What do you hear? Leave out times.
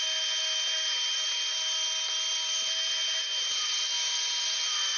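Jobsite table saw running with a steady high motor whine, the pitch sagging briefly as the blade is loaded cutting through wood. The sound changes abruptly several times.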